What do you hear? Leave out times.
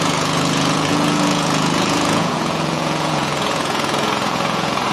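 Small boat engine running steadily.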